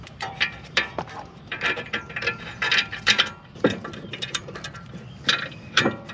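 Hand ratchet clicking in short runs, with metal clinks, as the caliper bracket bolts of a Brembo M Sport front brake are run in before torquing.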